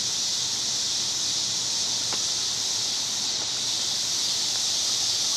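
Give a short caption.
Chorus of insects such as crickets or cicadas.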